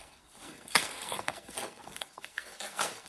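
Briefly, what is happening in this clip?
A cardboard package being torn open by hand.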